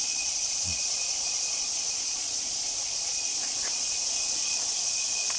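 Steady chorus of insects: a dense, high-pitched shrill with a thin, unchanging whine running through it.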